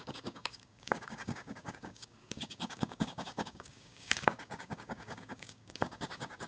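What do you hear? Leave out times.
Scratching the coating off a $20 Deluxe 7's Playbook lottery scratch-off ticket, in runs of rapid strokes broken by brief pauses.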